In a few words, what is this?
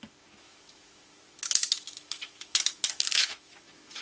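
plastic film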